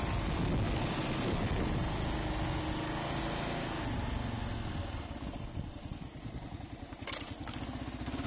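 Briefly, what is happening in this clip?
Kawasaki KLR650's single-cylinder engine idling with an even pulse.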